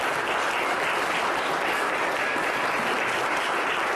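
A congregation applauding: many people clapping at once in a dense, steady wash of sound.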